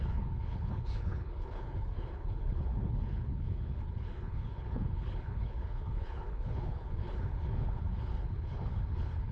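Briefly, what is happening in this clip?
Wind rushing over the microphone of a handlebar-mounted action camera on a road bike at about 30 mph, with road and tyre noise: a steady low roar with a thin constant whine running through it.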